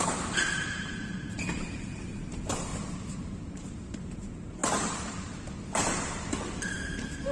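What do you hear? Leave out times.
Badminton rackets striking a shuttlecock in a doubles rally.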